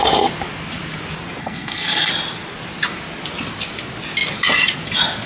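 Eating utensils clinking and scraping against dishes during a meal, in short irregular clusters of clatter near the start, around two seconds in and around four and a half seconds in.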